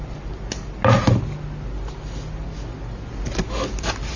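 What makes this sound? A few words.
paper wrapper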